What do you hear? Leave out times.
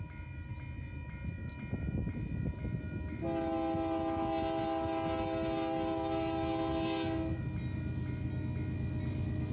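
Freight train locomotive blowing its horn for a grade crossing in the standard pattern: long, long, short, long, the first blast fainter and the last ones loud as the train nears.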